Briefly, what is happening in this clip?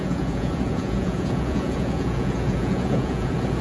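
Caterpillar engine running steadily, driving a Frick sawmill's circular head saw as it cuts a slab off a big log.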